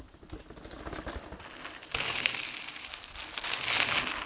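Mountain bike coming down a flight of steps with a run of knocks and thuds, then its knobby tyres crunching over gravel, the crackle starting suddenly about two seconds in, growing louder as the bike passes close by and cutting off near the end.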